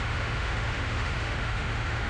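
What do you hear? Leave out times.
Steady drone of a small aircraft's engine and propeller in flight, with wind rushing over the camera microphone. A thin steady whine runs above the low rumble.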